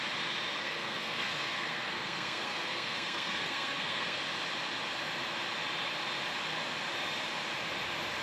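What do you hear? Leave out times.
Twin GE GEnx turbofans of a Boeing 787-9 at taxi power: a steady jet whine with a thin high tone over a broad rush, holding an even level as the airliner taxis.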